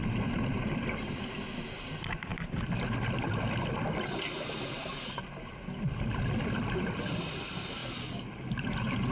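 Scuba diver breathing through a regulator underwater: the airy hiss of each inhale alternating with the low, bubbling rumble of each exhale, about three breaths.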